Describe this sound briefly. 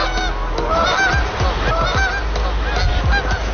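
A large flock of geese flying overhead, many birds honking over one another without a break.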